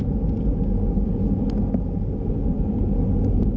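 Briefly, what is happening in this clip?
Wind buffeting the microphone of a camera mounted on a moving road bike, with steady tyre-on-tarmac rumble, and a few light ticks from the bike.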